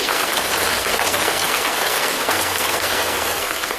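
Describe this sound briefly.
Steady rain with scattered drop ticks.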